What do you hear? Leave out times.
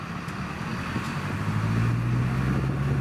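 Engine and road noise of a moving vehicle, heard from on board.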